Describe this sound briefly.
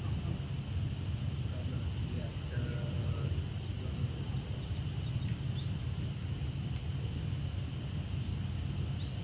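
Steady, high-pitched insect chorus.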